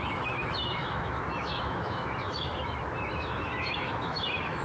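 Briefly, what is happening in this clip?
Many small birds chirping and singing continuously, a busy overlapping run of short, varied high notes, over a steady background rush of noise.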